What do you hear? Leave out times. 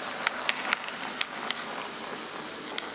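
OO gauge model trains running on the layout's track. Their wheels click over rail joints above a steady low motor hum.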